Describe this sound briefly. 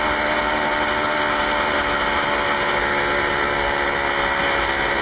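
Jawa 20 Pionýr moped's single-cylinder two-stroke engine running under way. Its revs sink slowly.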